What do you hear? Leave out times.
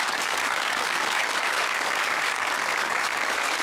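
Studio audience applauding: many people clapping, starting suddenly and holding steady.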